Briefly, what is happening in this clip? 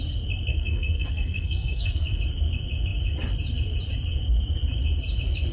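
Insects trilling steadily at a high pitch.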